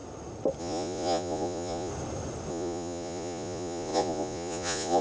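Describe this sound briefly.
Scattered light knocks and taps on a wooden board as a meat cleaver and a skinned squirrel carcass are handled.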